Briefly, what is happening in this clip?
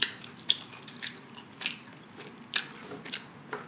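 Close-miked chewing of raw cucumber.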